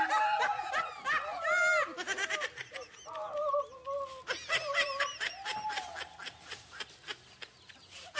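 Human voices crying out and laughing in quick, broken bursts of rising and falling pitch.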